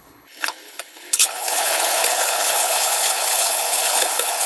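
A few clicks and knocks, then a kitchen tap running steadily into a stainless-steel sink, the water splashing over a metal colander of meat being rinsed by hand.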